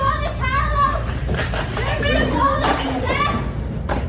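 High-pitched shouting voices: a string of short, shrill yells and cries, with no clear words.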